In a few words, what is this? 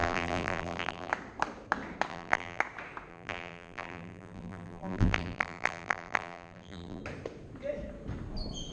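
table tennis ball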